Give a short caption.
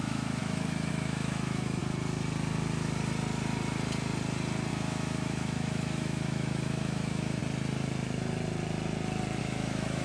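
Murray riding mower's 14.5 hp Briggs & Stratton overhead-valve engine running steadily with a fast, even pulse.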